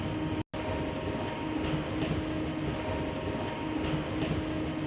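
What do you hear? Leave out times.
Indian Railways train running, heard from on board: a steady rumble with wheels clicking over rail joints and a few held squealing tones.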